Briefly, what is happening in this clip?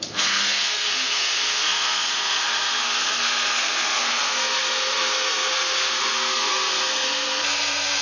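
Protool JSP 120 E jigsaw cutting through 18 mm dry plywood with a clean-cut blade and the pendulum action switched off.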